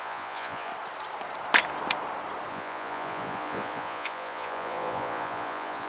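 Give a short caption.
A pony's hoofbeats on sand arena footing.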